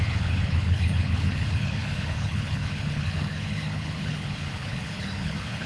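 Intermodal freight cars, double-stack container cars and trailers on spine cars, rolling past on steel wheels. There is a steady low rumble that eases a little toward the end.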